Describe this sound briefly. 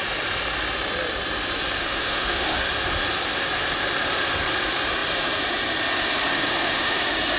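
Turbine engine and rotor of a large-scale radio-controlled Aérospatiale SA 315B Lama helicopter in flight: a steady high-pitched turbine whine over the rush of the rotor, growing a little louder as the helicopter comes closer.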